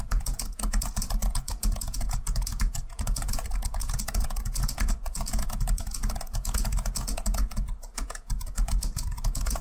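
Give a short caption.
Fast, continuous typing on a JellyComb KUS-015BS-3 slim low-profile wireless keyboard.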